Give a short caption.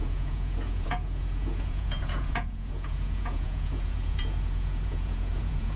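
A steady low machine drone with a hiss over it, and scattered light metallic clinks from a steel wrench on the flange bolts of a pipe coupling.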